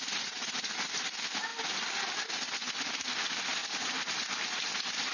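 Hail and heavy rain pelting down, a dense steady clatter of countless small sharp impacts on the ground and a car.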